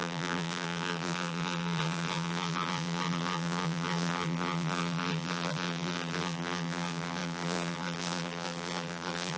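A team of sled dogs in harness panting hard at rest after a run, quick breaths at about three to four a second, to shed heat through their tongues. A steady low hum runs underneath.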